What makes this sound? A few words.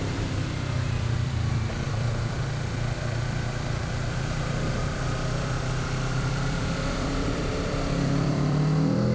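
motorcycle engine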